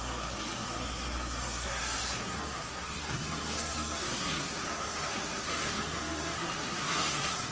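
Busy road traffic with the low engine rumble of a heavy truck passing close by, steady throughout.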